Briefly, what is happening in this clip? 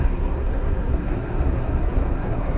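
Motorcycle riding at about 50 km/h: steady wind rumble on the GoPro microphone over the engine's even running note.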